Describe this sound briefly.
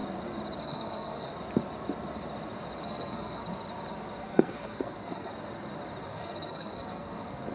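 Night insects chirping steadily.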